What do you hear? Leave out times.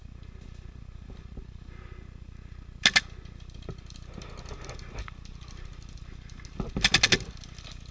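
Paintball marker firing in rapid bursts of shots.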